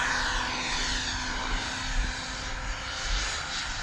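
Bommerang RC Mini Viper ducted-fan jet model whining in flight, its pitch sliding down and its level easing off as it flies away.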